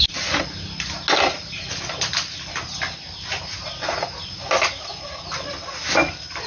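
A chicken clucking briefly at the start, then scattered knocks and clinks of plates and bowls being handled on a wooden table, the loudest about one and a half seconds in.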